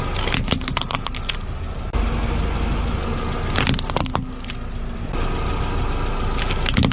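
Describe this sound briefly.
A car's tyre rolling over and crushing small household objects on asphalt, such as a soda can and a toothpaste tube: about six short bursts of sharp cracking and crunching over the steady hum of the car's engine.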